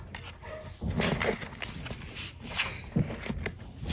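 Cardboard baseball trading cards being handled and set down onto a pile on the floor: light rustling with several soft, irregular taps.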